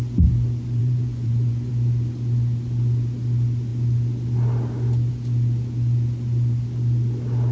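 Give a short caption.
Monte Carlo Premier ceiling fan running, its motor giving a steady hum that pulses at a regular rate.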